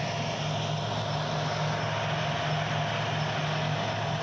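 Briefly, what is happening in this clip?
Stone crusher plant running: a steady mechanical drone from the crusher and its conveyor belts, with a constant low hum and a steady higher whine over it.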